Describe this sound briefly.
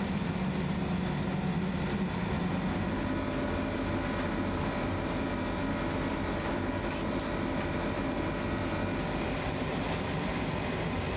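Steady machinery drone inside a field kitchen, an engine-like hum with several constant tones.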